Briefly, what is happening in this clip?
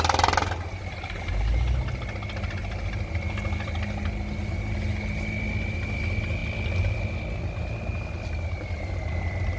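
Diesel engines of wooden fishing boats running as they motor through the harbour.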